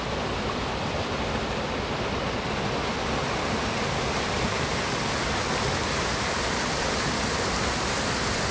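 Steady rush of a fast mountain stream, an even, unbroken sound of flowing water.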